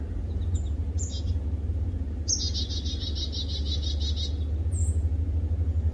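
A small songbird's rapid, even trill lasting about two seconds, starting about two seconds in, with a few short, very high call notes before and after it, over a steady low rumble.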